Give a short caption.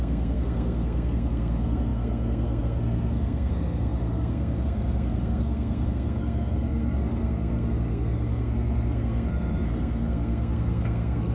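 Douglas DC-3's radial piston engines and propellers droning steadily in cruise, heard from inside the cabin, the low drone slowly swelling and fading.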